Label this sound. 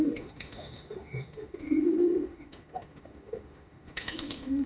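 pigeon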